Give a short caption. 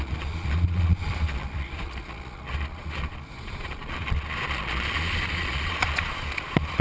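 Rushing wind, engine and spray on a speeding RIB, heard as a heavy, buffeting low rumble muffled by a GoPro's waterproof housing. Water slaps and knocks against the hull and camera throughout.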